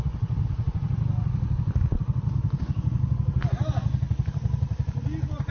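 Motorcycle engine idling with a steady, rapid low putter, plus a couple of sharp clicks a little over one and a half seconds in.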